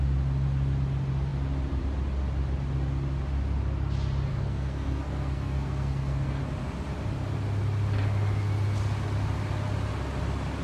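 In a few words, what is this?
construction machinery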